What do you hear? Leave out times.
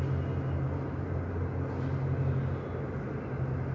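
Steady low droning hum with a rumble under it.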